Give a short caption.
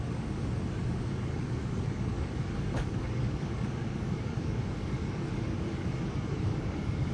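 Steady cabin noise inside a Boeing 777-200ER airliner: engines and airflow making a constant low rush.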